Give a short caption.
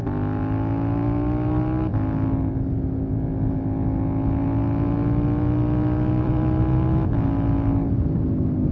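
KTM Duke parallel-twin with an Austin Racing RS22 de-cat underseat exhaust, ridden.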